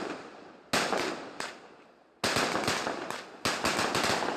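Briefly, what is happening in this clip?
A fireworks display.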